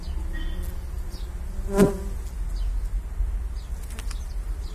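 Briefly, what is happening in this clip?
Honeybees buzzing around an open comb, the wavering hum of their wings rising and falling.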